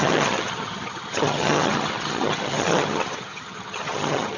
Beach Pokrovka, Obwód mikołajowski, Ukraina - Calm Black Sea - binaural
Black Sea, Pokrovka beach
I am sitting at the seashore, which is calm
Binaural recordins, Olympus LS-100 plus binaural microphones Roland CS-10EM
Suavas Lewy